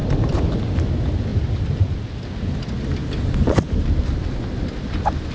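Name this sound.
thunderstorm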